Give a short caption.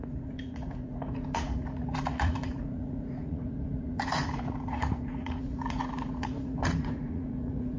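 Scattered light metallic clicks and taps, about a dozen at irregular times, as a Master Lock 570 padlock is clamped in a small bench vise and handled.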